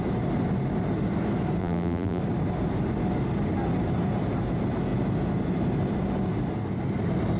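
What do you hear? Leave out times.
Steady cabin roar of an Antonov An-158 in flight, from its wing-mounted Ivchenko-Progress D-436-148 turbofan engines and the rushing air. A faint wavering whine sits above the roar.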